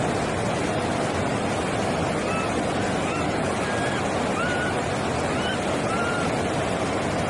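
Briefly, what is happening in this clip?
Baby macaque giving short, arched coo calls, several in quick succession in each of four runs, over a steady rushing noise.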